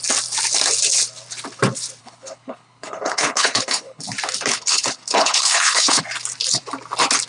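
Plastic shrink wrap being torn off a sealed trading-card box and crumpled in the hands, crinkling in irregular bursts with a short pause about two and a half seconds in.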